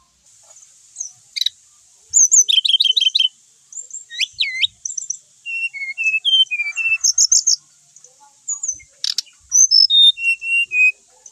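Caged brown-chested jungle flycatcher singing: several quick phrases of varied chirps, swooping whistles and rapid repeated notes, separated by short pauses. Two sharp clicks come partway through and near the end.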